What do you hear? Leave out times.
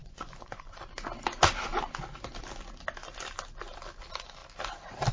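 Two 2020 Topps Star Wars Black & White hobby boxes being unwrapped and opened by hand: plastic wrap tearing, cardboard flaps and box handling, and foil card packs crinkling as they are pulled out and stacked. The rustling is irregular, with sharper louder crackles now and then.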